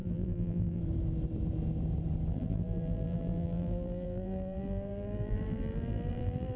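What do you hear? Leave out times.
Suzuki GSR 750's inline-four engine under way on a winding road, its note falling and climbing again as the throttle is eased and opened through the bends, over heavy wind rush on the bike-mounted camera.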